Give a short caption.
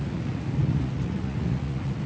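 Steady rain falling.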